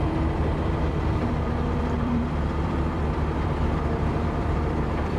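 Diesel engine of a Cat 315D hydraulic excavator running steadily under load while it lifts a block of concrete rubble, a continuous low engine drone.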